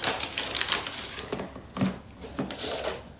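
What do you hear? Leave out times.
Unboxing handling noises: paper and plastic packaging rustling and tearing, with scattered irregular clicks and taps from the box and laptop being handled.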